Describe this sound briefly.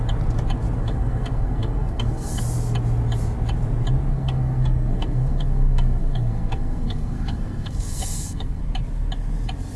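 3.0-litre Duramax inline-six turbo diesel of a 2021 Chevrolet Silverado, heard from inside the cab while driving.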